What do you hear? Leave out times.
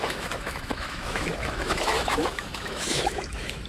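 Water splashing and sloshing around a giant trevally as it is lowered into the shallows and held for release, the fish stirring the water.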